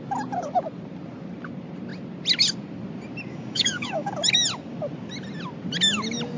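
A bird calling: several short, shrill calls, each falling steeply in pitch, spaced about a second apart.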